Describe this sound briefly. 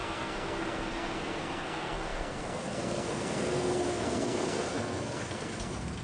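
Large tractor engines running steadily under load in the field.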